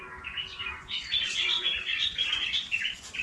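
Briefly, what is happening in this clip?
Birds calling and chirping.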